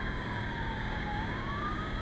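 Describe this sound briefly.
An emergency vehicle siren wailing.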